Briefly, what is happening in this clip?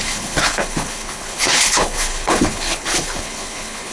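Scattered light knocks and clicks.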